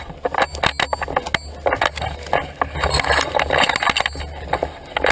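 Handling clatter from a jammed Stoeger P350 pump shotgun carrying a barrel-mounted camera: a run of irregular sharp knocks and clicks, with dry grass and brush rustling against the gun about halfway through.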